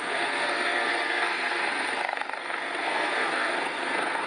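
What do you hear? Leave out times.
Kawasaki OH-1 observation helicopter lifting off and flying low.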